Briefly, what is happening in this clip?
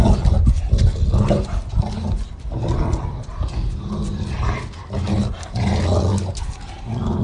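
Two Cane Corsos growling in play as they tug on a rope toy between them, a run of low growls broken by short pauses.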